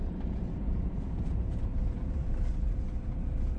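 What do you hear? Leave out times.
Motorhome engine and road noise while driving slowly: a steady low rumble with a faint steady hum above it.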